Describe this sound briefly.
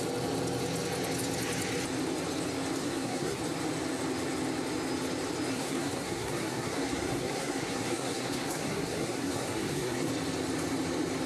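A heavy CNC milling machine rough-milling a steel crankshaft, making a steady mechanical hum of several held tones with a hiss of cutting over it. Its loudness stays even throughout.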